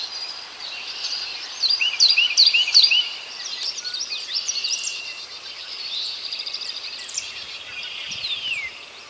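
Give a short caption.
Small birds singing in a marsh.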